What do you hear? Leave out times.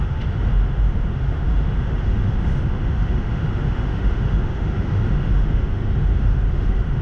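Car driving on a snow-packed street, heard from inside the cabin: a steady low engine and road rumble.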